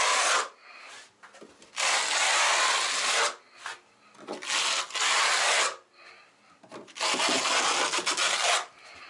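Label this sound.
trowel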